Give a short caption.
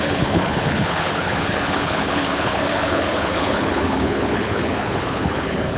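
Claas Jaguar 950 forage harvester chopping maize, its engine and chopping gear running steadily under load.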